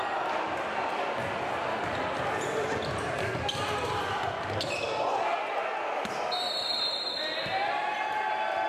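Live sound of a basketball game in a large gym: the ball bouncing on the hardwood court and players' and spectators' voices echoing in the hall. A high squeal comes in about six and a half seconds in.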